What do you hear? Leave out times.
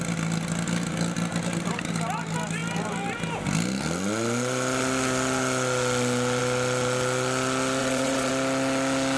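Portable fire pump's engine running steadily at high revs.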